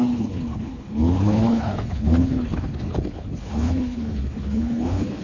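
Maruti Suzuki Gypsy 4x4's engine revving in repeated bursts under off-road driving, its pitch rising and falling about five times.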